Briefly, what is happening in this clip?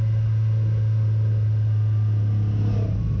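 Motorcycle engine running steadily at cruising speed, a loud even drone. Three short spells of low rumble break in.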